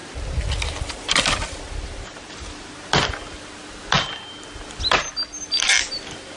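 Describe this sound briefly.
Dry branches being broken by hand.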